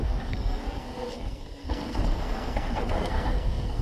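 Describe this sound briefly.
Wind buffeting an action camera's microphone as a full-suspension mountain bike descends a gravel trail at speed, with the tyres rolling over loose stones. It is a continuous rushing rumble that fluctuates slightly with the terrain.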